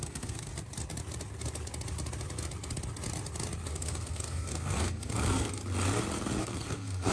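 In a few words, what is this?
car engine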